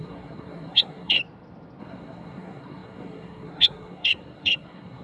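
Common bulbul giving short, sharp calls, each a quick downward-sliding note: two about half a second in, then a run of six from about three and a half seconds in, over a steady low background rumble.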